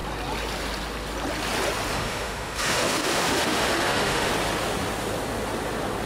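A wave washing up a concrete slipway: a sudden rush of water about two and a half seconds in that slowly dies away.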